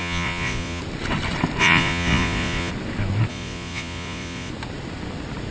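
Outdoor wind rumbling on the camera microphone, with a few soft rustles and one sharp click about one and a half seconds in.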